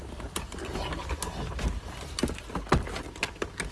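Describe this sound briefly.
Manual die-cutting machine (Stampin' Up Stamp and Cut and Emboss) feeding a cutting-plate sandwich with dies through its rollers.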